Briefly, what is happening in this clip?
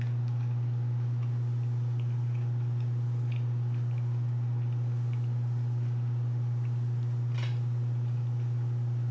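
A steady low electrical or motor hum, unchanging throughout, with a few faint scattered clicks and taps.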